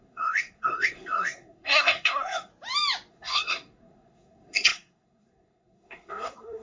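Indian ringneck parakeet imitating a cat's meow: a quick run of short meow-like calls that rise and fall in pitch, then a single sharp call and a lower drawn-out call near the end.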